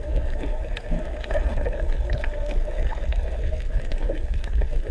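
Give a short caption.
Underwater sound heard through a submerged action camera's housing: a steady, muffled low rumble of moving water with gurgling and a fine crackle throughout.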